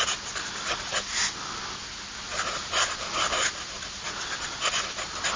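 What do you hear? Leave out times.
Pen tip scratching on paper in quick, irregular scribbling strokes as shading is filled in, faint throughout.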